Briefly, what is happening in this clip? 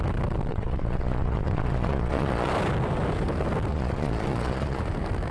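Wind buffeting the microphone over steady road and vehicle noise while moving close alongside a six-wheel Hino truck on the road.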